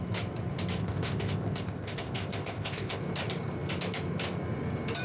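Rapid, irregular mechanical clacking of striking keys or type, over a steady low hum, with a short high ringing tone near the end.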